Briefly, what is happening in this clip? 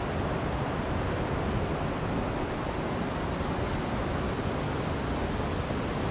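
Waterfall rushing as a steady wash of water noise.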